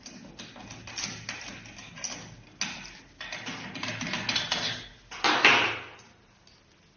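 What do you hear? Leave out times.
Hand screwdriver turning long cross-head screws out of a YZ35 peristaltic pump head's housing, with screws laid on a wooden tabletop.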